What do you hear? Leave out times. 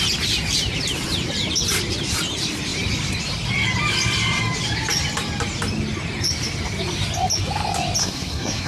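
Many caged birds chirping and whistling together, with chicken clucks mixed in, over a low steady background rumble.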